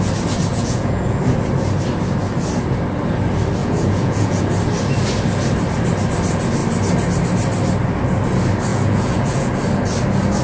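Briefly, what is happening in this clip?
Steady room noise with soft rubbing and many faint light clicks.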